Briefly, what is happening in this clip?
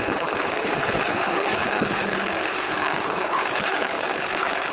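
Suzuki Burgman 650 maxi-scooter under way: its engine running steadily beneath loud wind and road noise.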